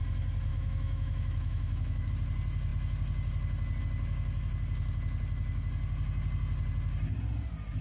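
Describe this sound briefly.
Subaru EJ253 2.5-litre flat-four engine idling steadily after a new timing belt and water pump have been fitted, its note shifting slightly a few times.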